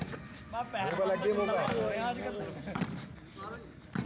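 A volleyball struck by hand in a shootball rally: three sharp slaps, one just after the start and two more about a second apart later on, with players shouting in between.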